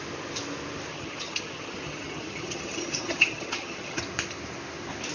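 Hot oil sizzling and dripping as fried golibaje are lifted out of a steel kadai with a perforated steel ladle, with scattered light clinks and taps of the ladle against the pan and bowl.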